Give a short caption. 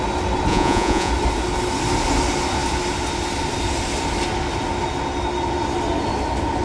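Interior sound of a Frankfurt R-type low-floor tram in motion: a steady rumble of wheels on rails under a constant tone. The traction motor whine sinks in pitch as the tram slows.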